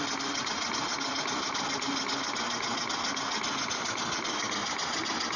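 Model horizontal mill engine running steadily, its exhaust puffing in an even rhythm of about eight beats a second.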